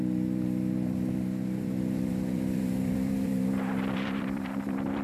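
Motorboat engine running at a steady pitch as the boat cruises. About three and a half seconds in, water rushing and splashing along the hull, with wind on the microphone, joins the engine.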